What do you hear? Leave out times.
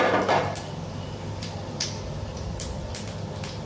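Mustard seeds and urad dal in hot oil in a nonstick frying pan, tempering, with scattered sharp pops as the mustard seeds begin to splutter.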